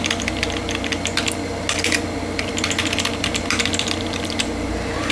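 Typing on a computer keyboard: faint, irregular keystrokes in small runs, over a steady low hum.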